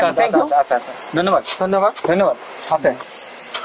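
Talking voices over a steady, high-pitched chorus of crickets chirring in the night.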